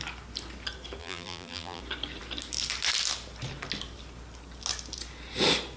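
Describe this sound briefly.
Snow crab shells being cracked and pulled apart by hand, in short irregular crackles and snaps, with chewing between them.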